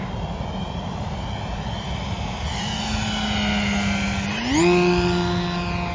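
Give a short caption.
Electric motor and propeller of an E-flite Maule M7 RC plane on a low pass, running steadily.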